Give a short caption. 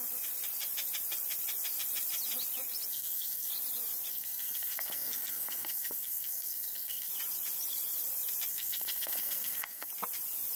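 Steady high-pitched insect chirring.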